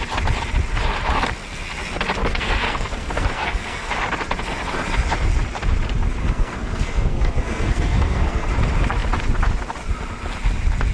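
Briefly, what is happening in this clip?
Wind buffeting a helmet camera's microphone at speed on a mountain-bike descent, over tyres running on loose dirt and many small knocks and rattles from the bike.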